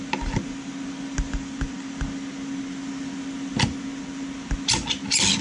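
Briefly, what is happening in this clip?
Light clicks, taps and scrapes of small parts handled by hand as a router's sub-base plate is fitted back on and screwed down.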